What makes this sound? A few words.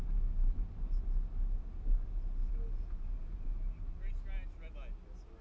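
car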